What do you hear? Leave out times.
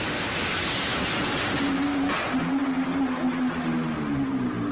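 Wall-of-death motorcycle engines running hard inside the wooden drum.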